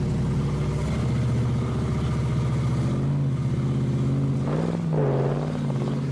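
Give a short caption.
Off-road rock buggy engine running at low revs while crawling.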